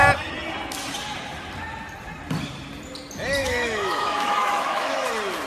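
A basketball bouncing a few sharp times on a gym floor, with a voice over it.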